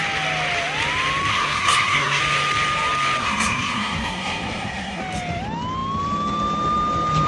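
A wailing siren that climbs quickly, holds its top pitch, then falls slowly, going through this cycle twice. Under it is a steady engine drone and loud rushing noise.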